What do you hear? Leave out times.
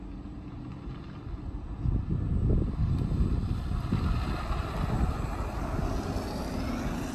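VDL Citea electric city and regional buses at stops and on the road: a steady low hum from buses standing by.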